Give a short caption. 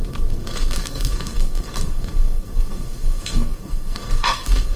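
Crinkling and rustling of a plastic zip-top lunch bag being handled, in short irregular bursts.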